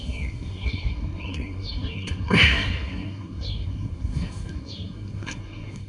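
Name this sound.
bird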